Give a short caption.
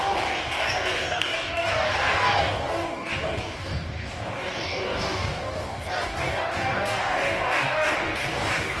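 Indoor basketball game sounds in a large, echoing gym.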